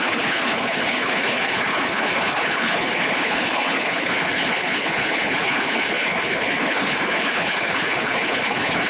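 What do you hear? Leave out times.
KALPVRUX SLR 07 surface slitter rewinder running with 28-micron LD polyethylene film: a steady mechanical whir and hiss.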